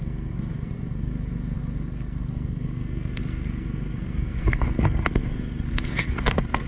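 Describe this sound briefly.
Gold dredge's small gas engine and pump running steadily.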